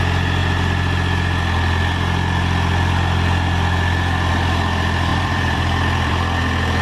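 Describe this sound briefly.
Mahindra tractor's diesel engine running steadily as the tractor works a box blade through the dirt.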